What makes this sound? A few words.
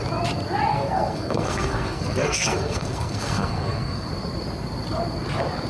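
insect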